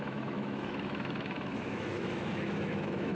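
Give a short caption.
Helicopter flying overhead.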